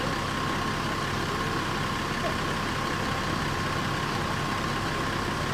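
Scania K410iB coach's 13-litre inline-six diesel running at low revs as the bus creeps forward, a steady low rumble with a steady high whine above it.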